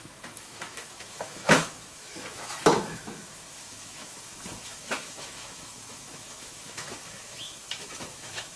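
Chopped onions in hot clarified butter in a cast-iron pan over charcoal starting to fry, with faint crackling and small irregular pops. Two louder short sharp sounds come about one and a half and two and a half seconds in.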